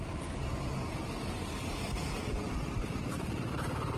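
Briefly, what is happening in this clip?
Road traffic: cars passing on the street alongside, a steady low rumble with a few sharp clicks.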